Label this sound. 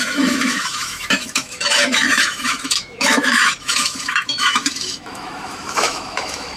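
spatula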